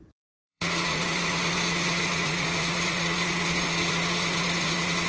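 Oster countertop blender running steadily, puréeing roasted tomatoes, chiles, onion and garlic with a little water into salsa. It starts abruptly about half a second in, after a moment of dead silence, and keeps an even motor hum throughout.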